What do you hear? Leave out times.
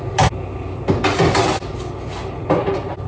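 Kitchen handling sounds at a countertop air fryer oven: a string of separate clicks and knocks.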